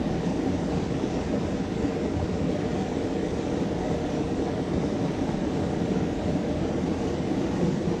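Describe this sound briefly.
Small forest waterfall pouring over rocks into a pool: a steady, unbroken rushing splash of water.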